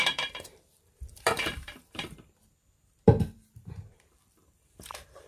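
Cooked barley being scooped with a plastic spoon and dropped into a stainless steel pot: a series of short scrapes and knocks against the metal, the loudest a sharp knock about three seconds in.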